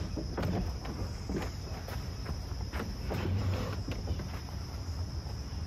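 Plywood camper extension box being handled at the tailgate: several short wooden knocks and a heavier thump about three and a half seconds in as its hinged top is folded shut. Crickets or other insects buzz steadily at a high pitch behind it.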